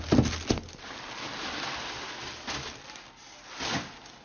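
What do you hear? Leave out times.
Packaging being handled: a cardboard shipping box and a plastic-wrapped product box rustling and crinkling.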